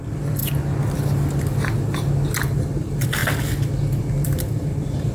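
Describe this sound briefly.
Walnut shells cracking in a wooden screw-type nutcracker turned by hand.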